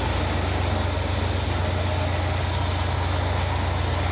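Cadillac 472 cubic-inch V8 running steadily on fast idle just after start-up, fed by a freshly restored Quadrajet four-barrel carburetor.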